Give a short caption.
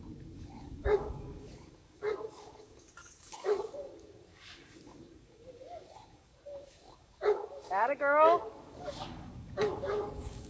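A dog barking in short separate bursts.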